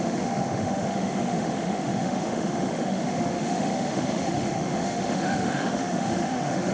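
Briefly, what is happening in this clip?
Medical helicopter running on the ground: a steady engine and rotor drone with faint high, steady whining tones over it.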